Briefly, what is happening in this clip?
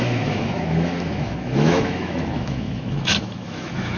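Car engine running in snow, revving up a few times so its pitch rises and falls, with a few sharp clicks in between.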